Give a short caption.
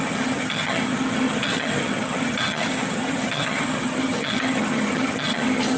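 Armstrong-Blum Marvel No. 2 flat-belt-driven draw-cut power hacksaw running.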